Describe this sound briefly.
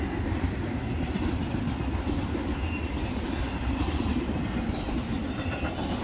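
Norfolk Southern freight train passing at close range.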